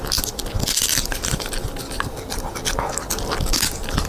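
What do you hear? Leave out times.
Corgi chewing and crunching its raw-food meal.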